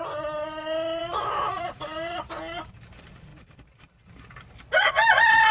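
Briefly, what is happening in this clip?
Backyard chickens clucking and calling: a long held note.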